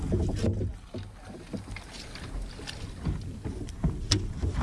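Wind rumbling on the microphone, with scattered knocks and light clatter of plastic kayak gear being handled.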